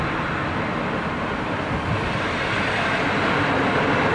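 PKP Intercity passenger carriages rolling past on the track as the train pulls out of the station: a steady rumble of wheels and bogies, growing slightly louder in the second half.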